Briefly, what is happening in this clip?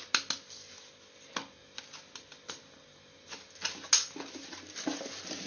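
Unboxing handling noise: a paper leaflet and a plastic bag being handled and rustled, with irregular small clicks and taps against a cardboard box, over a faint steady hum.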